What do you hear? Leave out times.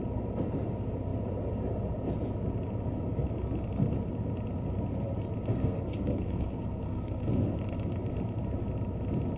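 Inside a diesel express railcar running along the line: a steady rumble of wheels and running gear.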